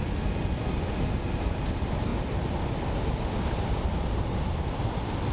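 Steady wind noise on the microphone mixed with the wash of surf breaking over rocks.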